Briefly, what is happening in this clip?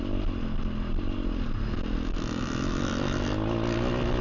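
Pit bike engine, recorded from on the bike, revving hard as it is ridden round a dirt motocross track. Its note rises and falls over and over with the throttle.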